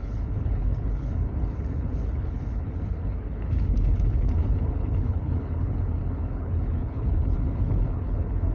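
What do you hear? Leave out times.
Steady low rumble of road and engine noise inside a moving car's cabin, with a few faint rustles.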